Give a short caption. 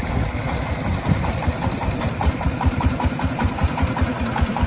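Jiang Dong diesel engine on a homemade farm tractor running steadily with a fast, even thumping beat.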